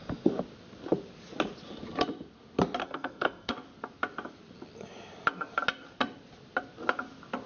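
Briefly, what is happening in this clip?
Aluminium right-side engine cover of a Kawasaki Bayou 400 ATV being rocked and pulled free by hand, giving irregular metallic clinks and knocks.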